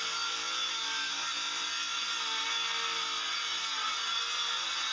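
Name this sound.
power saw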